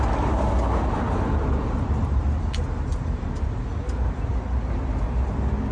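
Steady low outdoor rumble with a few faint clicks from hands working in the car's trunk, one clearer about two and a half seconds in.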